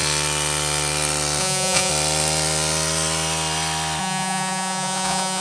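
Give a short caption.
Honda GX25 25cc four-stroke brush cutter engine starting up and running steadily at high speed.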